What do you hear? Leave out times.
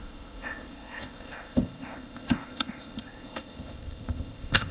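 Scattered light metal clicks and taps as a piston is worked down into a cylinder of a Mercury Thunderbolt 500 four-cylinder two-stroke outboard block during reassembly.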